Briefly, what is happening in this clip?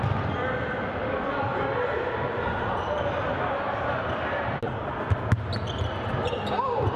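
Basketballs bouncing on a hardwood gym floor during a full-court scrimmage, with indistinct players' voices and calls in a large gym.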